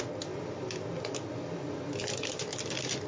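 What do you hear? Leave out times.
Packaging of a Gunpla model kit being handled and unpacked: crinkling, rustling and small tearing sounds coming in repeated short bursts, with light clicks of parts and box being moved.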